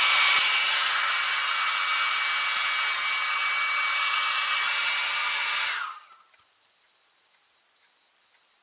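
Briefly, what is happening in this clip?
Handheld hair dryer blowing steadily, a rush of air with a thin high whine from its motor.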